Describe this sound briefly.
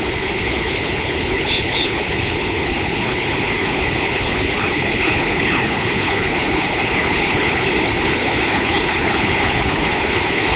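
Steady outdoor bush ambience: a continuous high insect chorus over an even background hiss, with a few faint short chirps now and then.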